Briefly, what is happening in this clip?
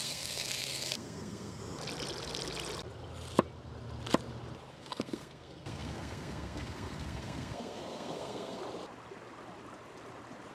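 Pork belly sizzling in a hot pan.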